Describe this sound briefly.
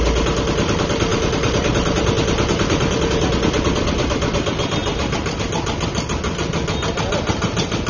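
Kubota ER-series single-cylinder diesel on a ZK6 walking tractor idling just after a hand-crank start, throttled back down.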